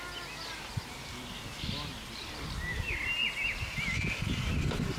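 Small birds chirping, with a run of quick chirps and short rising whistles about three seconds in, over steady outdoor background noise. Low, uneven rumbling swells up near the end.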